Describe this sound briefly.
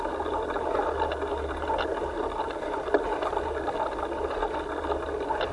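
Bike riding along a dirt trail, heard from a handlebar-mounted camera: a steady rumble of tyres and wind.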